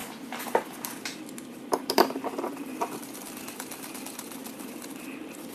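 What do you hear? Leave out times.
Irregular light clicks and taps of small aluminium socket-head screws, a hex driver and carbon-fibre frame plates being handled while the screws are driven into a racing drone frame.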